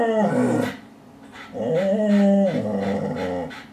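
Dog whining at an opossum it is interested in: a bending whine that falls away about a second in, then a longer, steadier whine lasting about two seconds.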